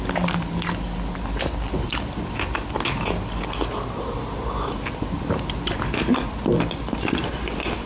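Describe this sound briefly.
Close-miked chewing of a mouthful of homemade sushi roll.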